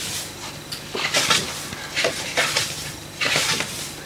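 Paper rustling as the pages of a scrapbooking paper pad are turned and smoothed flat by hand, in several short rustles.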